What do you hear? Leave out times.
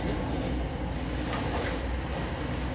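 Running sound of Hokushin Kyuko electric train 7055F.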